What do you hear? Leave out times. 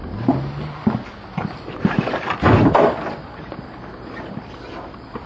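Scattered knocks and scuffs of a person moving about and handling things.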